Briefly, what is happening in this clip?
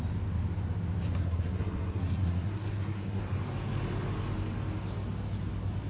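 A steady low hum, with a few faint sharp clicks scattered through it as a sulcata tortoise bites into leafy greens.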